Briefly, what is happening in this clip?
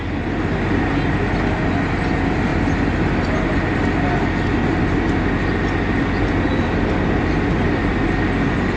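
Steady machinery hum of a moored passenger ferry running on standby, with several constant tones over a low drone.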